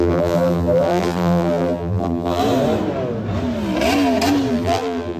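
Supercar engine being revved repeatedly, its pitch climbing and dropping several times in quick blips, with a few sharp cracks about three and a half to four and a half seconds in.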